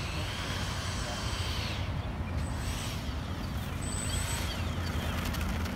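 Twin 80 mm electric ducted fans of a Freewing F-14 Tomcat model jet whining faintly at taxi throttle, the pitch rising and falling over the first two seconds and then dying down, over a steady low rumble.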